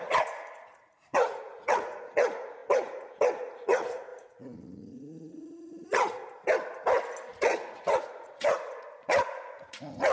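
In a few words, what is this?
dog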